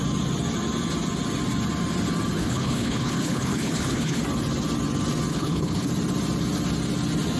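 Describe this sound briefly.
Hydraulic metal scrap baler running: its hydraulic pump and motor hum steadily under load.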